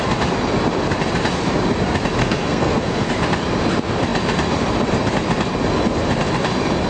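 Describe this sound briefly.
Freight train rolling past a grade crossing: a steady, loud noise of wheels on rail that does not let up.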